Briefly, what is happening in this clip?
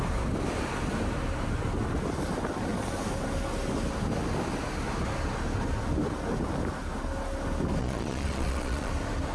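Gusty wind buffeting the microphone on a ferry's open deck, over the steady rush of water along the hull and the ferry's low running noise.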